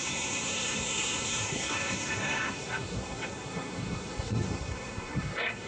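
Vehicle horn sounding over a steady rushing background: one held honk about one and a half seconds in, two short toots after it, and a louder short honk near the end, followed by an abrupt cut to silence.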